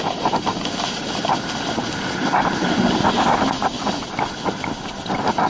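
Snowboard sliding over packed snow, its base hissing and its edges scraping in short irregular bursts, with wind rushing over the microphone.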